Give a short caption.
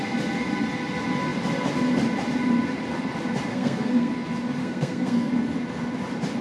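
Red DB electric locomotive hauling Intercity coaches past: a dense rumble of wheels on rail with clicks over the rail joints, over a steady electric whine.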